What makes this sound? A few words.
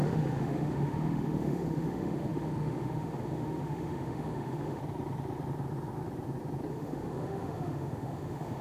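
motorcycle engine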